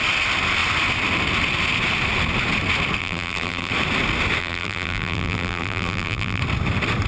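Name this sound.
wind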